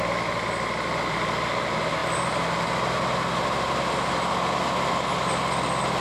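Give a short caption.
Caterpillar log skidder's diesel engine running steadily under load as the machine skids logs along a muddy trail, growing gradually louder.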